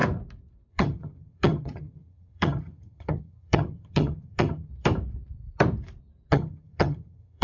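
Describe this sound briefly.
Repeated sharp blows of a hand tool on the edge of a wooden floorboard, knocking the boards tight together.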